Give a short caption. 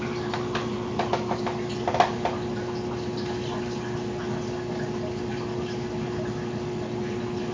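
Saltwater aquarium's water pump and filter running: a steady hum under constant trickling, bubbling water.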